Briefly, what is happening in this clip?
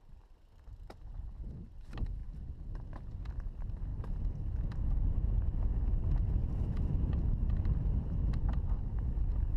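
Enduro mountain bike riding down a dirt forest singletrack: a steady low rumble of tyres on the trail and wind at the camera microphone, with scattered clicks and knocks from the bike.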